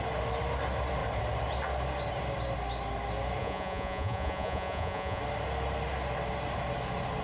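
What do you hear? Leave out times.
Caterpillar hydraulic excavator's diesel engine running steadily under load, with a whine that wavers up and down as the hydraulics work the arm and bucket. A few short sharp knocks come through at intervals.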